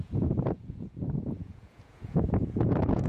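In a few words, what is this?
wind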